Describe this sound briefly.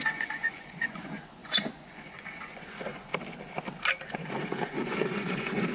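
Mostly quiet, with a few sharp clicks from a caulk gun being worked along plywood seams.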